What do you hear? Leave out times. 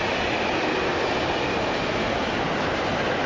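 Container freight train passing through the station at speed: a steady loud rumble and rattle of wagon wheels on the rails.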